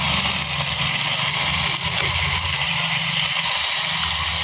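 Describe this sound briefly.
Seasoning frying in oil in a small nonstick pan, sizzling.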